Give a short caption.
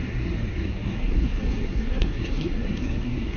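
Steady cabin rumble of a jet airliner taxiing after landing: engines at low power and the wheels rolling on the tarmac, heard from inside the cabin.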